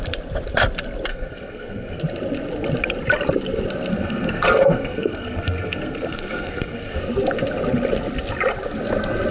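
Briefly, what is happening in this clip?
Underwater sound just below the sea surface: a muffled, steady water rush with many scattered clicks and pops.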